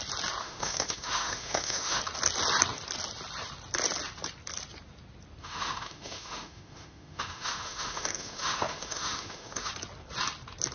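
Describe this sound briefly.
Loose dirt and rock chips rattling and scraping in a hand-held sifting screen as it is shaken, in spells with a couple of brief pauses.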